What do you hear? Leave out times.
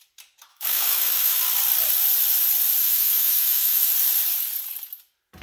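A ratchet running out the rocker-arm bolts on a V6 engine's valve train.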